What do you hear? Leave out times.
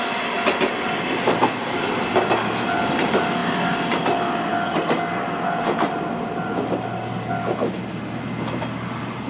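Isumi Railway diesel railcar running past: wheels click over the rail joints again and again.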